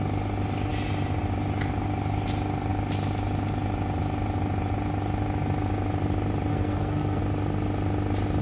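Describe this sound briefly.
Aquarium air pump running with a steady electric hum, driving the air stone that sends up a curtain of bubbles; a few faint clicks come and go over it.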